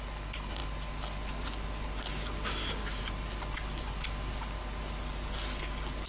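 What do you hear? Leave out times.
Fingers picking at and lifting fresh rice noodles and green papaya salad: scattered small clicks and wet crackles.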